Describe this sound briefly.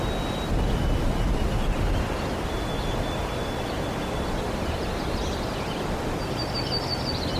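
Outdoor ambience: a steady low rumble of background noise.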